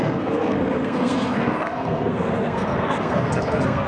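Jet noise from a Dassault Rafale's twin Snecma M88 turbofans as the fighter flies its display overhead: a steady, loud rush.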